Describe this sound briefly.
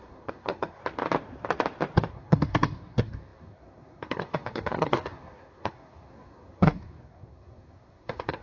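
Aerial fireworks display.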